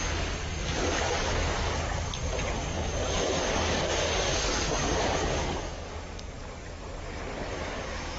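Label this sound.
waves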